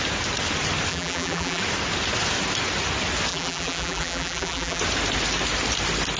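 Hurricane rain and wind: a steady, even hiss with scattered sharp taps of drops.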